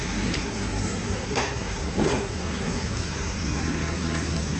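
Steady engine-like hum from a machine running nearby, with two short knocks about one and a half seconds in.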